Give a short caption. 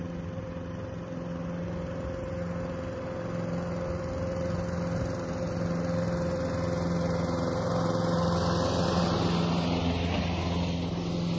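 Toro ProStripe 560 walk-behind rotary mower running steadily while it cuts grass very short. The engine grows fainter as the mower moves off.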